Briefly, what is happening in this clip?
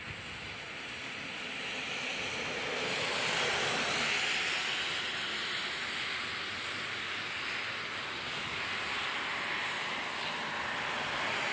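Loud, steady rushing rumble of a passing vehicle.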